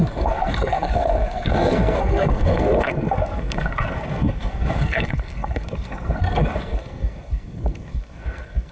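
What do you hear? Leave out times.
Muffled sloshing and gurgling of water close to the microphone, with scattered knocks, as someone wades or swims through water.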